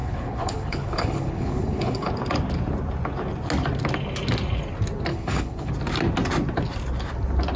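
Scattered small clicks and taps of metal mounting hardware being handled and fitted by hand (washer, bolt and knob of a Magma SUP/kayak rack's rail mount), over a faint steady low hum.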